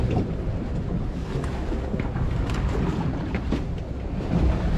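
Steady low rumble of a fishing boat at sea with wind on the microphone, broken by a few light knocks as fish and tackle are handled on the metal deck plate.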